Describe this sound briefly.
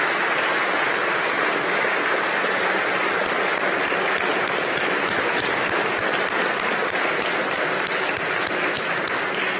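Audience applauding steadily after a speech.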